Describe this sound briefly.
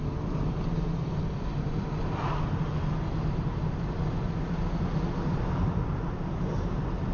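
Steady hum of a car driving at road speed, engine and tyre noise heard from inside the cabin.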